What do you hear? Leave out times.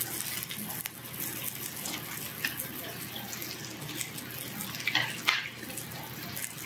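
Pork belly and garlic sizzling on a tabletop grill plate: a steady hiss with scattered crackles and clicks.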